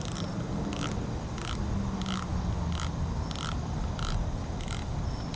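Short raspy chirps repeating evenly, about three every two seconds, typical of a night-calling insect, over a low steady hum.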